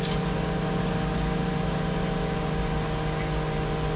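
Steady electrical hum with even hiss, unchanging throughout: the background noise of a worn videotape played back and re-recorded off a screen.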